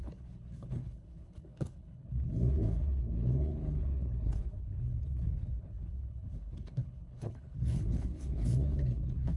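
Citroen C1 engine running, a steady low rumble that rises and falls in level, with a single sharp click about one and a half seconds in.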